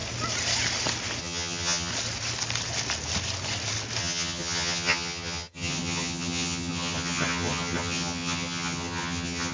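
Wet squelching and sloshing of plastic-gloved hands kneading a marinated whole chicken in a plastic basin, over a steady background hiss. The sound drops out briefly about halfway through.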